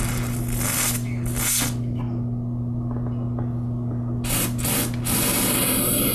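Aerosol carburetor cleaner hissing out through its thin extension straw into a small trimmer carburetor main jet to clean it. It comes as several short blasts, then one steady spray of about two seconds near the end.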